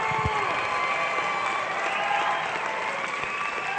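Audience applauding steadily, with some cheering over the clapping.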